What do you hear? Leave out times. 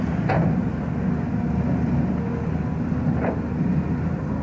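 Sumitomo hydraulic excavator's diesel engine running under load as it digs dirt and swings to dump it into a tracked dump carrier.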